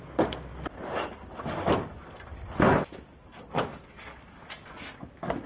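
A hammer knocking and prying at a strapped cardboard carton, with the cardboard tearing and scraping. It is a string of sharp knocks with rougher tearing noises between them, the loudest knock about two and a half seconds in.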